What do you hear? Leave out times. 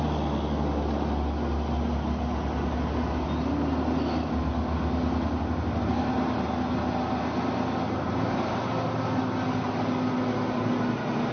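Heavy diesel trucks labouring up a steep hill, their engines running hard under load, with passing road traffic. A steady engine drone whose pitch shifts as the trucks climb.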